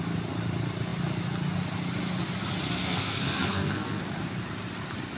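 Small motorcycle engine running at low speed while riding through shallow floodwater, with a steady hiss of water spray from the tyres and wind. The engine hum eases off near the end.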